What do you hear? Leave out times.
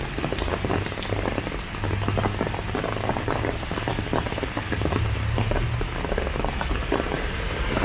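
Rain falling, with many small drops hitting wet ground and leaves in a dense, irregular clatter.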